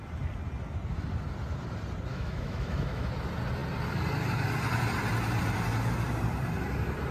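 Diesel semi-truck hauling a stainless steel tanker trailer, its engine running as it drives past, growing louder as it comes close.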